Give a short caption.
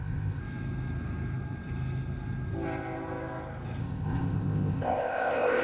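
Union Pacific GE diesel freight locomotive's air horn sounding.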